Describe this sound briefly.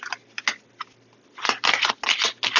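A deck of tarot cards being shuffled by hand.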